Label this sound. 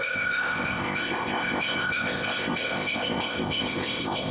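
steam whistle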